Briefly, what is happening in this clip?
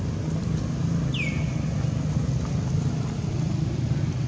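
A steady low engine hum, like a motor vehicle running nearby.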